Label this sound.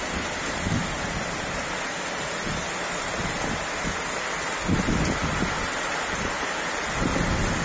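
rain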